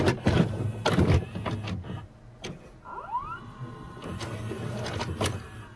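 VCR tape mechanism starting up: a series of mechanical clunks and clicks, a short rising motor whine about three seconds in, and a last sharp clunk just before it cuts off.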